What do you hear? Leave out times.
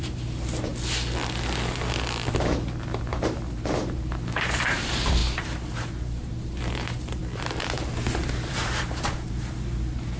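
Hands rubbing and kneading the skin and hair at the back of the neck and skull during soft-tissue work, giving irregular rustling and scratching.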